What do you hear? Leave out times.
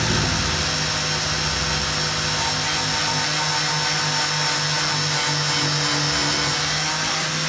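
Angle grinder running steadily with a high whine, its disc grinding down the weld bead on an alloy aircraft fairing.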